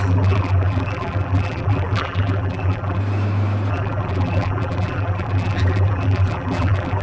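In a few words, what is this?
electric machinery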